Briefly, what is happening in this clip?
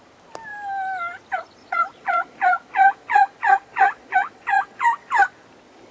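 Turkey yelping. One drawn-out falling note comes first.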